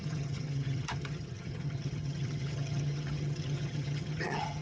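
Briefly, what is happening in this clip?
Fish frying in oil in a skillet on a portable butane camp stove: a steady sizzle over a low hum.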